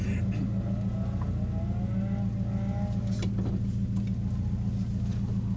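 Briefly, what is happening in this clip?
Rally car's engine idling steadily at the stage start, heard from inside the cabin.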